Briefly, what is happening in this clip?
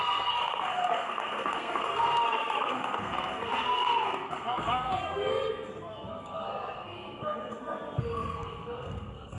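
A basketball bouncing on a hardwood gym floor, with indistinct voices of spectators and players calling and talking throughout, echoing in a large gym.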